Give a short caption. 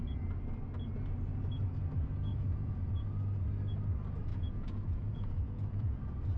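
John Deere 7250R tractor driving at road speed, heard inside the cab: a steady low engine drone with road noise.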